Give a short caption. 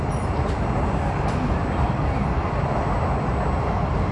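SMRT C751B electric multiple unit heard from inside the carriage while running: a steady rumble of wheels on rail, with a faint tone that rises slowly in pitch.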